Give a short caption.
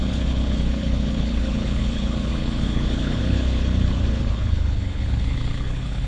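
ATV engine running steadily while riding.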